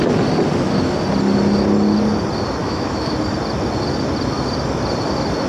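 Night ambience of crickets chirping in a steady, high, pulsing trill over a low background hum. There are a few sharp clicks right at the start and a brief low tone between about one and a half and two and a half seconds in.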